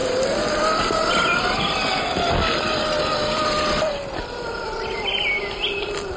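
Electric motor and drivetrain of a scale RC rock crawler whining as it drives, the pitch rising and falling with the throttle, with a sharp knock about two and a half seconds in. Birds chirp briefly a few times in the background.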